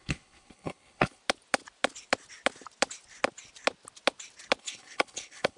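A quick run of sharp knocks, about three a second, as a log post is repeatedly lifted and thumped down into a freshly dug post hole to bed it and check the depth.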